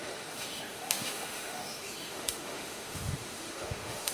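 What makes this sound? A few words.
bird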